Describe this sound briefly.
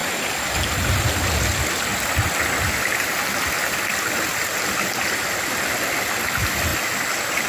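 Steady rushing of a stream's running water, an even sound with no pauses.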